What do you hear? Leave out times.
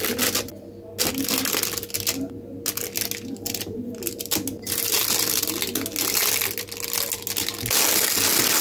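Plastic piping bag crinkling and rustling as frosting is scraped into it with a silicone spatula, in several bursts.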